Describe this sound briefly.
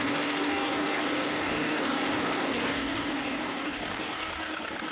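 Lister ST2 two-cylinder air-cooled diesel being cranked on its electric starter: a short first crank.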